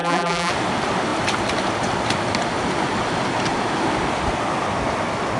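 Shallow, fast mountain creek rushing steadily over a rocky bed while hikers wade through it, with a few faint clicks about one and a half to two and a half seconds in.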